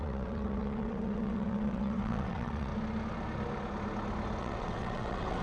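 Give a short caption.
Massey Ferguson 1759 compact tractor's diesel engine running steadily as the tractor raises its loader bucket and drives past.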